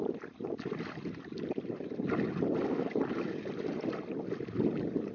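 Wind buffeting the microphone, with muddy water sloshing and splashing as hands grope through shallow paddy water.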